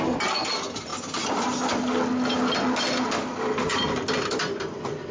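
Tomra T×2 glass reverse vending machine taking in an accepted container: a run of clattering knocks and clinks from inside the machine, with a short hum about two seconds in.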